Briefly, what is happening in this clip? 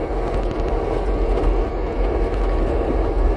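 Steady low drone of a 4x4's engine and drivetrain crawling slowly over a rocky trail, heard from inside the cab, with faint clicks and rattles throughout.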